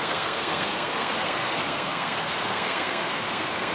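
Heavy rain pouring down steadily, a dense, even hiss of rainfall on pavement and roofs.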